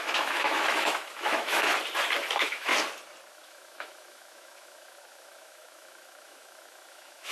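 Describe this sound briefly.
Full white plastic drawstring trash bags crinkling and rustling as they are lifted and shifted about.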